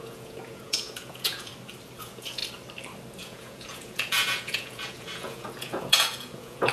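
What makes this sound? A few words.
cutlery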